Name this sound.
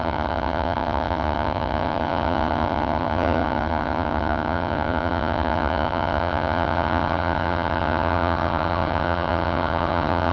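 diesel engine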